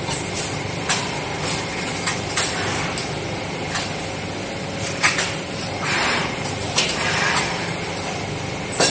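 Automatic screen-printing machine's feeder running with a steady mechanical hum. Sharp clicks come every second or two, and there are a few short air hisses from its pneumatic parts as it picks plates from the carousel stacks and conveys them.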